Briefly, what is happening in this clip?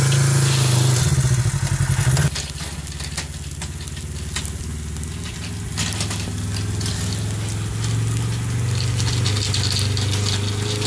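Polaris RZR XP 1000 side-by-side's parallel-twin engine running under load while it pushes snow with a front plow, swelling and easing with the throttle several times.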